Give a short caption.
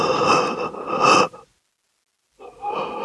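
A mortally wounded man breathing with difficulty.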